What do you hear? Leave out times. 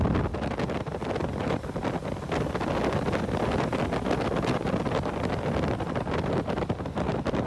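Wind buffeting the microphone of a moving motorcycle, over the bike's engine and road noise.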